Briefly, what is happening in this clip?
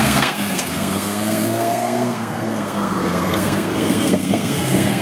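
Off-road race car engines revving, the pitch climbing and dropping with throttle and gear changes.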